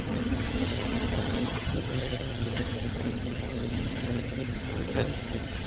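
A steady low machine hum with a faint steady tone in it, and two light clinks of a steel bowl against a steel plate, a little under three seconds and about five seconds in.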